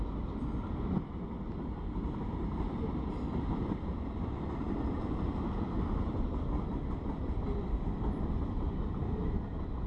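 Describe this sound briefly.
Freight train cars rolling through a grade crossing: a loud, steady rumble and rattle of wheels on the rails with clickety-clack over the rail joints.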